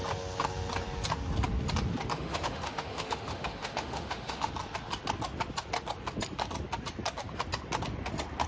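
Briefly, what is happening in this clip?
Horse's hooves clip-clopping on an asphalt street as it pulls a carriage, a steady, even rhythm of sharp strikes.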